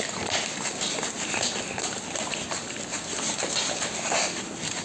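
Saarloos wolfdog licking out a small plastic cup: faint, irregular wet licks and sharp clicks of its tongue and teeth against the plastic, the loudest about half a second and two seconds in.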